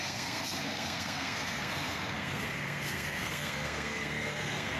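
Steady drone of a vehicle engine running nearby, an even low hum over street noise.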